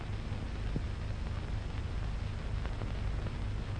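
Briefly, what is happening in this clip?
Steady low hum and hiss of an old film soundtrack, with a few faint clicks.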